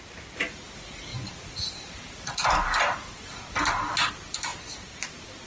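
A radiator's thermostatic valve head being turned by hand: faint irregular clicks and plastic scrapes, loudest about halfway through.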